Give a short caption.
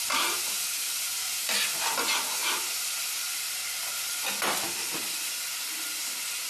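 Chopped onion sizzling in hot olive oil in a frying pan.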